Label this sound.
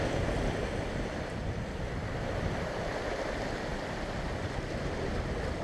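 surf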